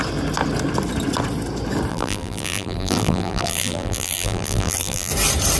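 Hand-pushed thermoplastic road-marking applicator rolling over asphalt, its marking shoe scraping and rasping along the road as it lays a line. A few sharp metal clicks come in the first two seconds, then louder hissing rasps around the middle.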